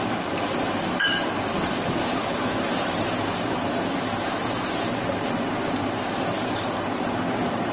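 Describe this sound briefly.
Chicken sizzling and frying in a pan with freshly added yogurt, a steady sizzle as it is stirred.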